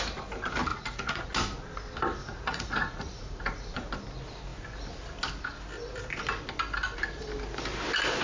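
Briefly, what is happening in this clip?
Irregular metal clinks, taps and light knocks from hand-fitting the drum handbrake shoe parts and their retaining pins on a BMW E30 rear hub.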